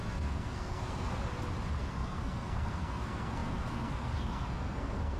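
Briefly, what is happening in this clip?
Steady city street traffic: cars and other motor vehicles running past in a continuous low rumble.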